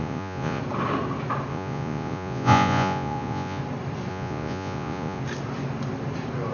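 A steady low hum of kitchen machinery, broken about two and a half seconds in by one loud clank that rings briefly with a metallic tone.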